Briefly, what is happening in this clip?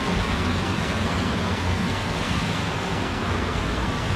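Water rushing along an open water slide flume as a rider slides down it, a steady loud wash of water noise.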